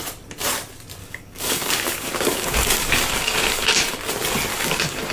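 Crinkly wrapping around a rolled-up diamond painting canvas rustling and crackling as it is handled. It starts after a short quiet about one and a half seconds in, with a sharper crackle about four seconds in.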